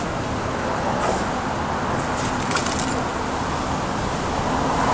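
Steady city road traffic, with a short cluster of light metallic clicks and jingling about two and a half seconds in; a vehicle passing grows louder near the end.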